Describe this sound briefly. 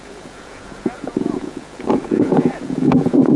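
Indistinct voices talking on and off, mixed with sharp clicks and knocks.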